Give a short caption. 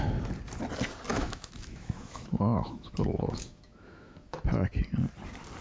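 A large cardboard box being opened by hand.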